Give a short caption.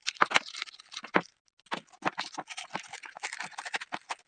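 Stiff paper sanding discs clicking and sliding against each other and the wooden board as they are handled.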